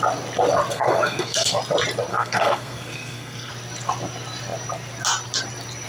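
Metal ladle stirring and scooping boiling soup in a stainless steel pot: irregular clinks and liquid splashes for about three seconds. After that the pot is quieter, with a couple of sharp clinks near the end, over a faint steady hum.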